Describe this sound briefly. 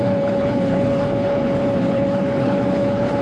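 Caterpillar 140G motor grader's diesel engine running steadily as the machine travels, with a steady high whine over the engine note.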